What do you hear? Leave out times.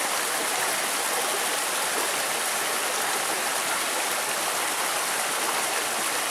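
The Mossman River's rainforest creek rushing steadily over boulders and into a clear rock pool, an even hiss of flowing water.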